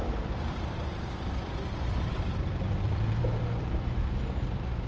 Greycoat Place - Military Horses
This is what I love about London. An impromptu recording as I was not expecting military horses being brought along Greycoat Place. For every mounted horse here were two or three unmounted horses and the traffic behind very much behaving itself!